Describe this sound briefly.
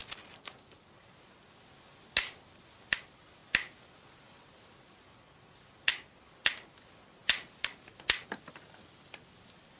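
Stone knapping: a hammerstone striking a stone core, making about twenty sharp clicking chinks with a brief ring. They come at irregular intervals, some in quick pairs.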